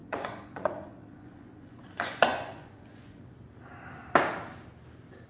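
Sharp metal knocks and taps as a YSS stage 2 rear shock is worked into its mounts on a Honda Grom, bumping against the frame: about six separate clanks. The loudest, about four seconds in, rings briefly.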